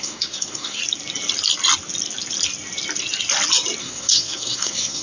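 Hands squeezing and kneading wet, oily marinated beef mince in a steel bowl: faint, irregular squelches and squishes.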